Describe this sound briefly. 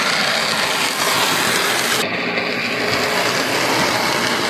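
Brass O scale Pittman/Bowser Brill streetcar model running on three-rail track: a steady whir of its motor and gears with the rumble of its wheels on the rails.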